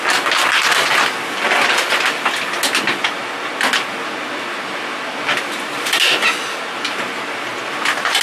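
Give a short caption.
Hand work with boards and loose objects.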